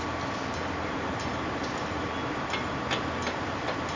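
Steady low hum of machinery at a concrete pumping station, with a few light, sharp metallic clicks as pipe couplings on the concrete pump line are handled.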